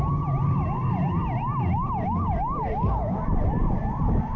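Several sirens sounding at once: a slow wail that rises and then eases off, overlapped by a fast up-and-down yelp, over a low rumble of passing vehicles.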